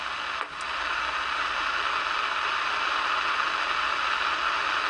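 CRT Super Star 3900 EFT CB radio's receiver hissing steadily with its antenna disconnected: the set's own receiver noise. About half a second in, a sharp click as the NB-ANL noise filter switch is turned on, and the hiss carries on.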